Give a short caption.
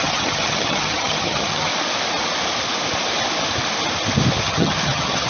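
Small waterfall pouring down a rock chute into a pool: a steady rush of splashing water.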